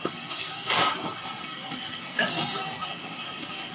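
A wooden spoon stirring thick, bubbling gravy in a metal pot, with a faint simmering hiss and two sharp knocks of the spoon against the pot, about a second in and again about two and a half seconds in.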